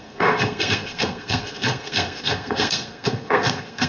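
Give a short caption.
Kitchen knife finely chopping carrot strips on a wooden cutting board.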